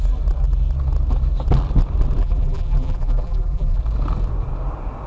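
Steady low rumble of a car driving, with a knock about two seconds in and a sharp bang at the very end.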